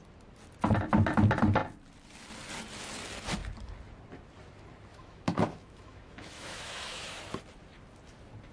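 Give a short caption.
Olive oil poured from a plastic bottle into a plastic bucket of lye solution for cold-process soap, heard as separate spells of pouring and dripping.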